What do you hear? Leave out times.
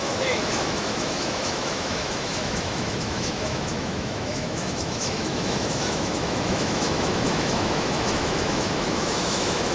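Steady rush of ocean surf breaking on the shore.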